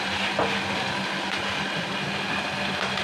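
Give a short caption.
Bread gulab jamun balls deep-frying in hot ghee in a kadhai.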